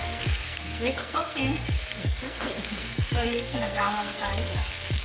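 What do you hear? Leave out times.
Chuck roast searing in hot olive oil in an enameled cast-iron Dutch oven.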